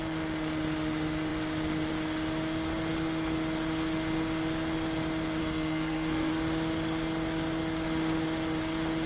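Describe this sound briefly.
A radio-controlled model airplane's motor and propeller, heard from on board, running at a steady pitch in flight.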